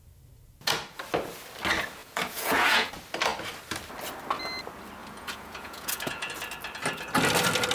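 A door handle and latch worked with a series of sharp clicks and knocks, starting about half a second in, as a door is opened. Near the end a metal full-height turnstile turns with a dense, fast ratcheting rattle.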